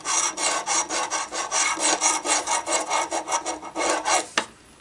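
A coin scraping the silver coating off a scratch-off lottery ticket in quick back-and-forth strokes, about five a second, stopping about four and a half seconds in.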